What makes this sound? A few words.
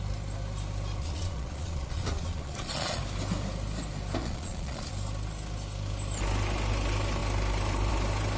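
backhoe loader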